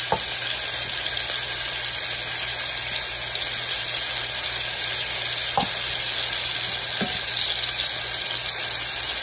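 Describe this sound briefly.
Cubed, seasoned steak frying in hot oil in a skillet, stirred with a slotted metal spatula: a steady sizzle, with a few sharp clicks now and then.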